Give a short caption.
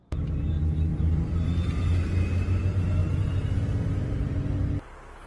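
Steady engine and road rumble heard from inside a moving vehicle's cabin.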